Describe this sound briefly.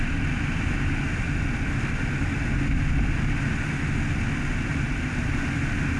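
Car driving along a road: a steady low rumble of engine and tyre noise.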